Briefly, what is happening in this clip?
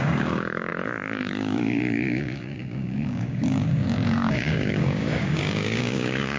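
Motocross race bikes racing past on a dirt track, their engines repeatedly revving up and dropping back as the riders go through the jumps and turns.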